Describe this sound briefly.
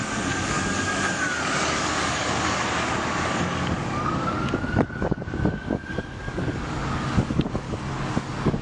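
Fire vehicle sirens wailing.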